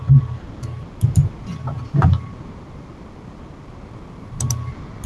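Low pulsing thumps, about four a second, stop about half a second in. After them come a few faint, sharp clicks scattered over the quiet.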